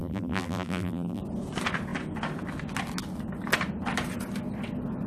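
Soft, scattered rustles and ticks of a paper sticker sheet being flexed and handled, with sticker labels peeled off and pressed onto a paper planner page, over a faint steady low hum.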